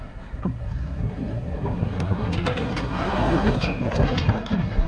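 Wind buffeting the microphone on a sailing yacht under way, over the rush of water and scattered sharp clicks and rattles from the boat's gear. A louder rush builds about two seconds in and eases off near the end.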